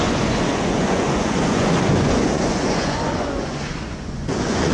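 Ocean surf washing in the shore break, a wash swelling up about two seconds in and easing off before another comes in near the end, with wind rumbling on the microphone.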